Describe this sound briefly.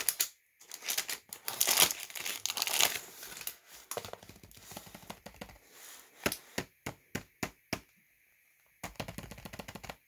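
Crinkly plastic wrappers of individually wrapped pizza-shaped gummy candies rustling and crackling as hands rummage through them and pull them from a cardboard box.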